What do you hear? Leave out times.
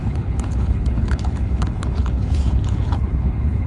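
Joetsu Shinkansen bullet train running at speed, heard inside the passenger cabin as a steady low rumble.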